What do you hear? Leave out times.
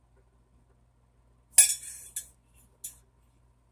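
A metal spoon and a small stainless steel saucepan clinking and knocking: about six separate short clinks.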